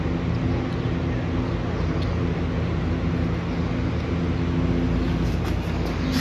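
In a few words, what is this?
power connector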